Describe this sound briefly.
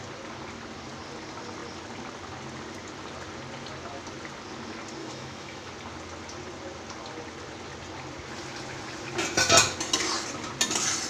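Curry sizzling steadily in a steel kadai.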